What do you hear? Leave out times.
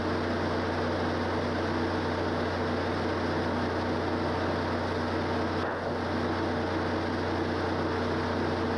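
Wood-Mizer LT15 sawmill's gasoline engine running at a steady pitch, with no change in load.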